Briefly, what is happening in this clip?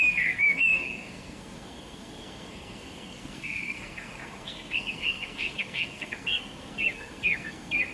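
Chinese hwamei singing: loud, fast runs of rising and falling whistled notes in three bouts.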